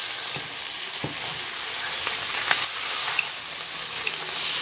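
Bone-in pork chops sizzling steadily as they sear in butter in a hot skillet, with a few light clicks as metal tongs turn them over.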